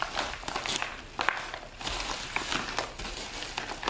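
Crinkling and rustling of padded mailer envelopes being handled and pulled open by hand, in irregular bursts.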